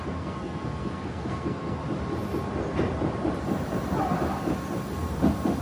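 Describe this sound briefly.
Interior running noise of a Tobu 9050 series electric train, heard from its control trailer car, which has no motors: a steady rumble of wheels on rail with a thin steady high tone beneath.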